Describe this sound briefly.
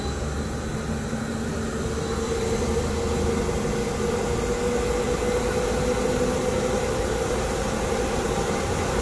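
Supply fan of an AAON rooftop unit, driven by a Baldor motor fitted with new bearings, running: a steady rush of air with a low hum.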